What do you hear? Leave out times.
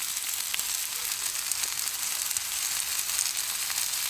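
Steak sizzling steadily on a hot black iron griddle plate.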